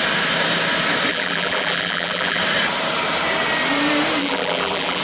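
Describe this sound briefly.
Diesel engine of a loaded Mitsubishi Fuso dump truck running as the truck manoeuvres, steady.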